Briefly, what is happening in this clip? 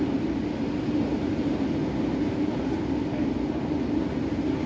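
Running noise inside an MTR A-Train car at speed: a steady rumble and drone from wheels on rail.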